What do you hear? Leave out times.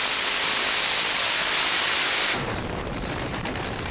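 Supercharged nitromethane-burning Top Fuel dragster V8 running at full throttle, recorded on board just behind the blower and heavily overdriven.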